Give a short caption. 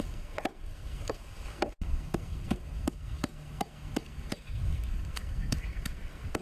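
Cleaver chopping through a snake's body on a round wooden chopping block: dozens of sharp, irregular chops, some in quick runs of two or three.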